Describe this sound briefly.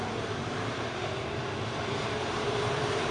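A field of crate late model dirt race cars lapping the track together, their V8 engines at racing speed blending into loud, continuous engine noise that swells a little as the pack passes.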